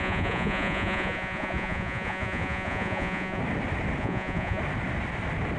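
Storm surf breaking and washing foam up the shore, with wind rumbling on the microphone. Steady throughout, easing slightly after about a second and a half.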